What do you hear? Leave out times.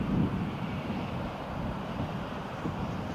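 Wind buffeting an outdoor camera microphone in uneven gusts of low rumble over a steady background hiss, with a couple of faint ticks.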